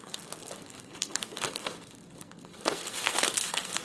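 Clear plastic wrapping crinkling and crackling as it is cut open and pulled off a packaged item by hand. The crackling is light at first and gets louder and denser about three seconds in.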